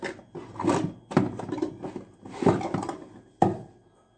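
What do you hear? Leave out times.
Kitchen clatter: a run of knocks and clunks from things being handled and set down at the counter.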